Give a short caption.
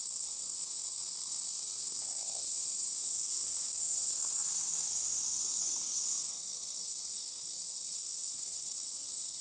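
Loud, steady high shrilling of cicadas in a dense chorus.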